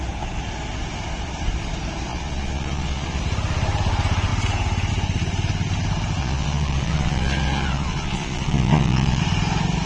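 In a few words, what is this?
truck engine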